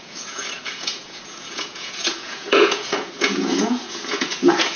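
Scissors snipping paper and small sheets of paper being handled and rustled, with one sharper click about halfway through.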